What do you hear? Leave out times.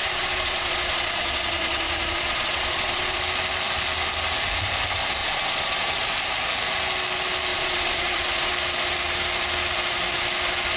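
Electric drill running steadily under load, its bit boring into the stub of a snapped steel water-pump bolt lubricated with a little oil.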